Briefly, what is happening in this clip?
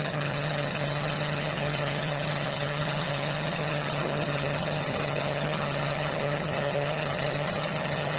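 Gtrobel GDB-360HTC industrial blindstitch sewing machine running steadily as it stitches a hem in coat fabric.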